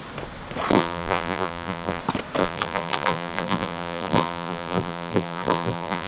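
Tennis being played on court: a run of sharp, irregular taps and pops from the ball being struck and bouncing, with footsteps between, the loudest hits about half a second in and twice more later.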